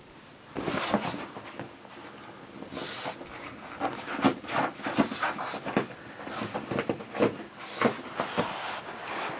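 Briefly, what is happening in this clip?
A pug scuffling with a pillow on carpet.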